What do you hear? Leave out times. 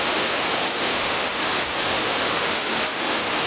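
Steady rush of water from a stream or cascade running through the cave, an even, unbroken noise.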